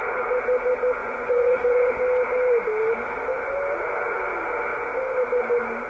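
The Dutch 2 m beacon heard through an Icom IC-910 receiver's loudspeaker: a mid-pitched Morse tone that comes and goes in dashes over steady band hiss, its pitch dipping and sliding back up near the middle. The masthead preamp is switched on, which lifts the weak beacon out of the noise.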